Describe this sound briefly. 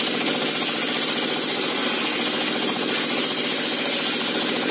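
Homemade diesel-driven circular sawmill ripping a large log: the big saw blade cutting through wood over the steady running of a single-cylinder dompeng diesel engine.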